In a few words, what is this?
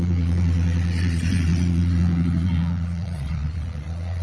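car engine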